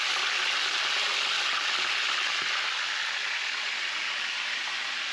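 Whole tilapia deep-frying in a pan of hot oil: a steady, loud sizzle that eases slightly in the second half.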